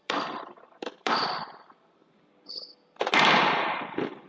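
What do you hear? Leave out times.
Squash rally on a glass court: the ball cracking off rackets and walls at an irregular pace, each hit ringing with a reverberant tail. Short high squeaks of court shoes come between the hits.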